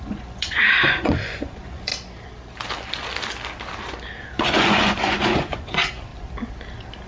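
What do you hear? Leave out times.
Table-side handling noises while eating: a few sharp clicks and knocks of a glass and a metal fork, and several short rustling, breathy bursts as onion rings are taken from a cardboard box.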